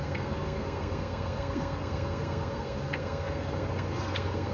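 Steady mechanical hum in a workshop, with a few faint metal clicks from an Allen key turning the screws into a Harley-Davidson Shovelhead's primary cover by hand.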